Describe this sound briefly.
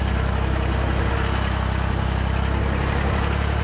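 Ursus C-360 tractor's diesel engine running steadily as the tractor drives across a field pulling a mounted sprayer, with a loud, even engine drone throughout.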